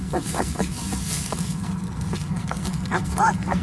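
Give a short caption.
Young puppies squeaking and whimpering in straw bedding.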